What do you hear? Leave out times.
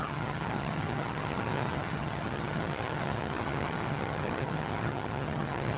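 Ocean surf breaking and washing up the shallows, a steady rushing wash of waves.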